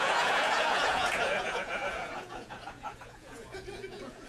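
Audience laughing, loudest at the start and dying away over about three seconds.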